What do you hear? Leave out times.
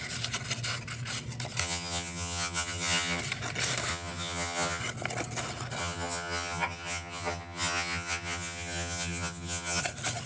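Sheets of origami paper rustling and crinkling as hands fold, pinch and press the creases of a paper model, with a steady run of small crisp crackles.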